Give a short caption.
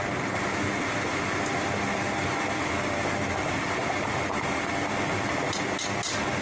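A pot of fish soup boiling hard on the stove, with a steady rumbling hum throughout.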